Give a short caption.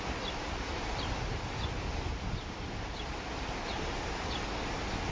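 Steady rushing of the Hatzbani stream's water over rocks and rapids, a continuous loud noise.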